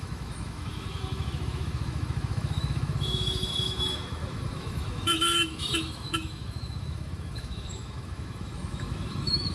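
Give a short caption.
Motorcycle running through dense city traffic, its engine and wind rush steady under the ride. Vehicle horns toot repeatedly around it, about half a dozen short honks spread through the stretch.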